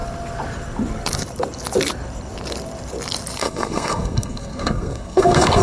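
Crinkling and rustling of a plastic bait packet as a soft-plastic lure is pulled from it. Near the end a boat motor starts suddenly and runs with a steady hum, louder than the crinkling.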